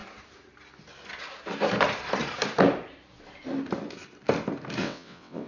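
Wooden boards and frame strips being handled and set down on a wooden workbench: a run of knocks and thuds starting about one and a half seconds in.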